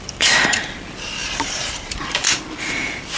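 Snap-off craft knife drawn along a metal ruler, slicing through a strip of paper card on a cutting mat: a short faint scrape, then a sharp tap a little after halfway through.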